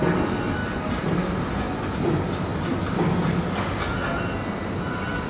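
Loud steady rumbling background noise, with a few light clicks and knocks of a clamp being fitted to a metal lighting truss.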